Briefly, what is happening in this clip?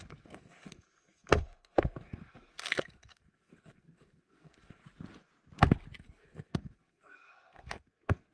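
Two vintage axes, a 4-pound Craftsman Hytest and a Plumb Rockaway, splitting firewood rounds: many sharp chops of steel axe heads biting into wood, coming at an uneven pace from the two choppers, with cracks as the rounds split.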